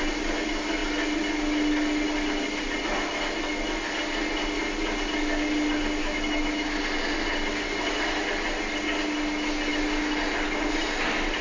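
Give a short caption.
Thyssen-De Reus glass passenger elevator car travelling down its shaft: a steady low hum with a faint higher whine and a few faint clicks along the way.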